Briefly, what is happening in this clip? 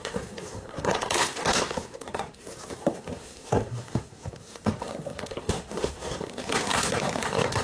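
A toy's stiff clear plastic blister tray and cardboard packaging being handled and torn open by hand.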